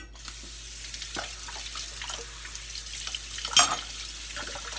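Kitchen tap running into a sink: a steady hiss of water that comes on suddenly just after the start, with a few light clicks and one sharp clink a little before the four-second mark.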